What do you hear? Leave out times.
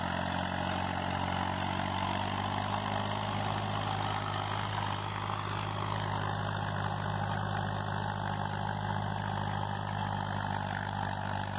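Fiat 450 (U445) tractor's diesel engine running steadily under load while ploughing grassy ground.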